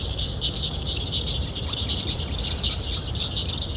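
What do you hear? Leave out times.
A steady, high-pitched animal chorus of rapid pulsing trills, with no single call standing out.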